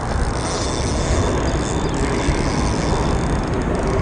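Steady outdoor background noise: a low rumble with a light hiss and no distinct events.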